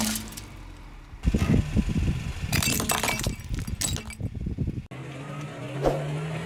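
Car tyre rolling over small capped bottles and crushing them, with sharp cracks and crunches about one and a half seconds in and again from about three to almost four and a half seconds in. After a cut, a low steady hum with a single click.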